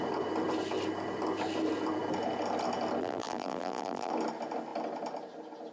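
Radial drill press motor running while drilling holes in a thin plate. About three seconds in there is a sharp click, the motor hum stops, and the spindle winds down and fades away.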